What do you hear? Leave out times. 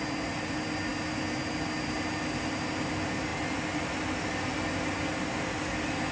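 Cessna Citation V's Pratt & Whitney Canada JT15D turbofans heard from the cockpit.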